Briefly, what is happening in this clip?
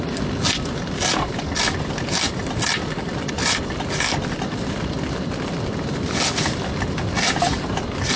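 Chef's knife slicing small red onions on a plastic cutting board.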